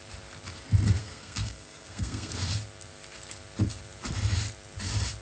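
A paper tissue rubbing and rustling, with light knocks as small craft items are handled on a cutting mat, in several short bouts over a steady faint hum.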